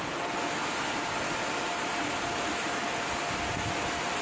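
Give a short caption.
A steady, even rushing noise like falling water.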